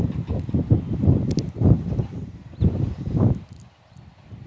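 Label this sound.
wind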